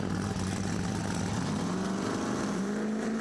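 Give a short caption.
Street drag cars revving at the line.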